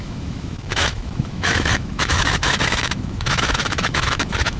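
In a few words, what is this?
reciprocating saw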